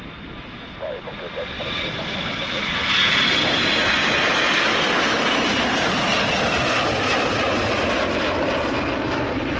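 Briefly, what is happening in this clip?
Airbus A321's IAE V2500 turbofan engines at takeoff power during liftoff and climb-out.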